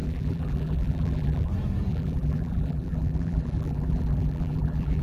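Steady low rumble of the MV Dumai Line 9 passenger ferry's engines as the vessel gets under way on departure.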